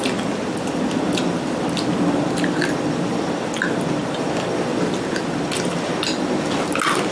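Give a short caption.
Close-up eating of a chocolate-covered strawberry.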